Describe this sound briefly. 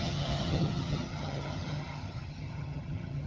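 Boeing 737-700's CFM56-7B turbofan engines on final approach: a steady jet rush with a thin whine.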